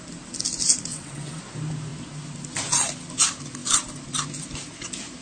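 Crispy fried potato snacks crunching and crackling in short bursts, a handful of crisp cracks spread over a few seconds, over a low steady hum.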